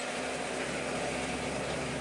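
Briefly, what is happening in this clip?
Heavy hurricane rain and wind.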